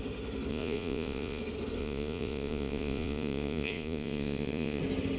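A small boat's motor running steadily under way, growing gradually louder.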